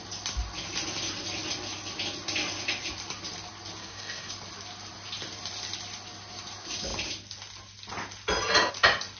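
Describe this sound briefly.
Kitchen tap running into a sink, a steady splashing hiss, with a few knocks now and then.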